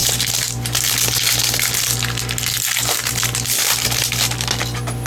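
Trading-card pack wrapper being torn open and crinkled by hand: a dense run of crackling with a couple of short lulls, over a steady low hum.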